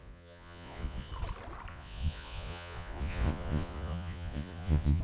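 Wind buffeting the microphone in gusts, over sea water washing against a jetty. About one and a half seconds in there is a short burst of hiss lasting roughly a second.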